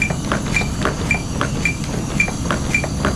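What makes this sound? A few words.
defibrillator metronome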